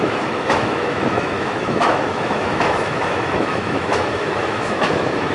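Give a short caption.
Container wagons of an intermodal freight train rolling past: a steady rumble of wheels on rail.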